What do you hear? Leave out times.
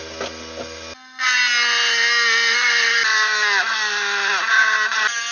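Lapidary trim saw with a diamond blade: first the motor runs with a steady hum.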